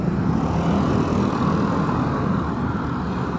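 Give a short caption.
Busy city road traffic: a steady rumble of engines and tyres from passing vehicles, swelling and easing as they go by.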